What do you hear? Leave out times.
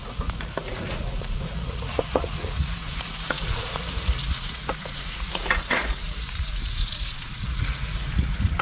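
Oil sizzling in an aluminium pan of fried onions and tomato paste as pieces of fried chicken are laid into it, with scattered sharp pops and clicks of spattering oil and utensil contact.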